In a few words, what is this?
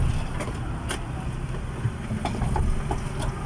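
vehicle engine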